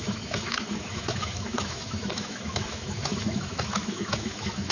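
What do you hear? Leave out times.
Machete blade chopping into soil through straw mulch to dig a planting hole.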